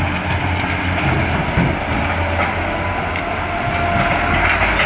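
Caterpillar hydraulic excavator's diesel engine running with a steady low rumble as it digs and swings its loaded bucket, with scattered knocks of rock and soil. A faint steady whine comes in about three and a half seconds in.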